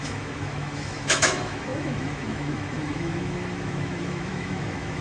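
Steady hum of room ventilation, with a brief sharp noise about a second in.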